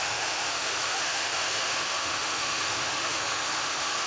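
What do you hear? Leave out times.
A vehicle engine idling steadily.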